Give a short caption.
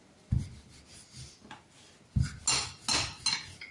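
Wooden rolling pin working a stuffed paratha on a granite counter: irregular clusters of sharp knocks and clinks as the pin is rolled, lifted and set down.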